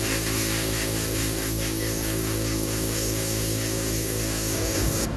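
Airbrush spraying paint: a steady hiss of air with a steady hum beneath it, cutting off shortly before the end.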